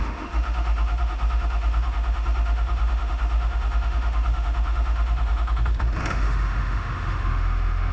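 1999 Ford F450's 7.3 Power Stroke V8 turbo-diesel cranking on the starter for about six seconds, then catching and settling into a steady idle. It fires once the high-pressure oil pump reservoir, found low and topped off, has filled and let the oil pressure build.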